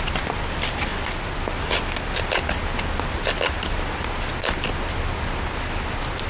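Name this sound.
clicks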